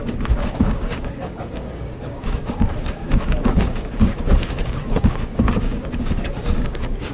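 Irregular soft thuds and rubbing of a mass of green candy being lifted, dropped, pressed and rolled by gloved hands on a silicone-matted table.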